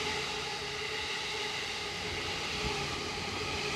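JR 257 series 500 limited-express electric train passing close through a station without stopping: steady running noise of wheels on rail and passing cars.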